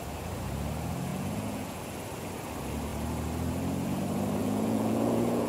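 A motor engine running, its pitch rising slowly twice and louder the second time.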